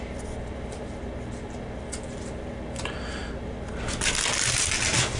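Trading cards sliding and rubbing against each other as a small stack is handled, with a few faint ticks and then a louder papery rustle lasting about a second near the end.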